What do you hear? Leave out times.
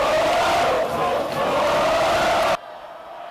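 A high-school football student section yelling and cheering loudly.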